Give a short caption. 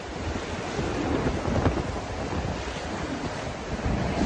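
Choppy sea water sloshing around the kayaks, with wind rumbling on the microphone.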